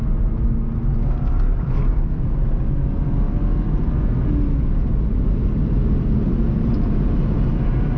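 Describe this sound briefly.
BMW E36 323i's 2.5-litre straight-six engine, heard from inside the cabin, revving up and down as the car is driven hard through a course of bends, with road and tyre noise underneath.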